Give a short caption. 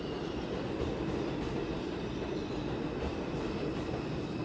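New York City Subway train running on the track, a loud steady rumble of wheels and cars that slowly fades.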